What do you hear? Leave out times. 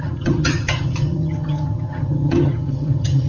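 Metal pots, a strainer and a spatula clinking and scraping at irregular intervals as mashed grain is poured and pushed through a strainer during sparging, with wort dripping through, over a steady low hum.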